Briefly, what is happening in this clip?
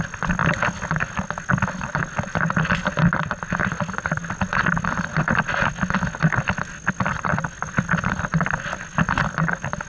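Constant irregular knocking, scraping and rubbing from a camera worn on the body while walking, with now and then a sharper tap.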